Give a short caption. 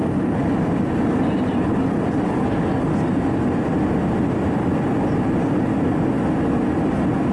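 Steady cabin noise of an Airbus A320 on approach, heard from a window seat over the wing: the even rush of airflow and the hum of its CFM56 engines, with no change in level.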